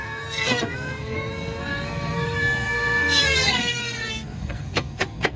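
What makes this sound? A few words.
hammer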